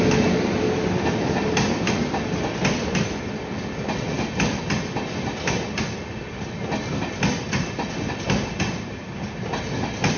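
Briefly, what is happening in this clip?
Electric-hauled Indian Railways passenger express approaching and passing.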